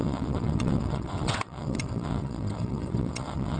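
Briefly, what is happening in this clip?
Wind buffeting the microphone of a handlebar-mounted GoPro Hero 2 on a moving bicycle, a deep gusty rumble mixed with tyre and road noise.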